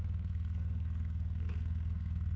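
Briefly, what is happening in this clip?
Polaris Sportsman 700 EFI ATV engine pulling slowly up an icy, snow-covered grade in low gear and two-wheel drive. It revs up and drops back several times as the studded rear tires struggle for grip, with scattered clicks and clatter.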